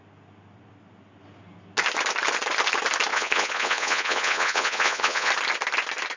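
Crowd applause, a dense patter of many hands clapping, that starts suddenly about one and a half seconds in and cuts off abruptly at the end. Before it there is only a faint low hum.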